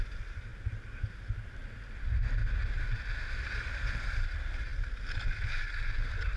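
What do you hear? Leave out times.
Wind buffeting the camera microphone while sliding down a groomed ski slope.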